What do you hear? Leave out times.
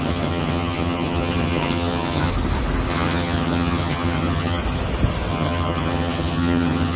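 Truck-mounted crane at work: the truck's engine runs steadily, driving the crane's hydraulics as the boom is raised and extended, giving a low rumble with a steady hum over it.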